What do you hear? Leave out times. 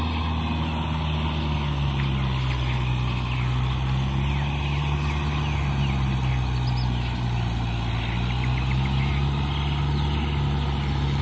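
Tractor diesel engine working a rotavator through a flooded rice paddy: a steady low drone whose pitch rises and falls as the load changes, growing gradually louder as the tractor comes closer.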